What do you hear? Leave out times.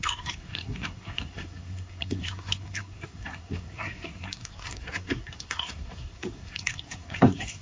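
Close-miked chewing and biting of seafood-boil shrimp and mussels.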